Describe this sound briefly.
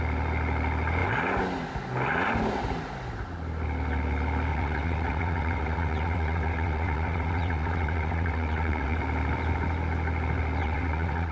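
Straight-piped 2006 Mercedes-Benz CL65 AMG twin-turbo V12 with no catalytic converters, idling just after a cold start. Four short throttle blips cut through the idle.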